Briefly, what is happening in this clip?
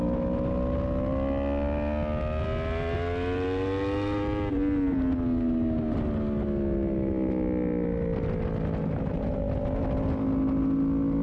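Sportbike's inline-four engine on track, heard from onboard: the revs climb and fall through the corners.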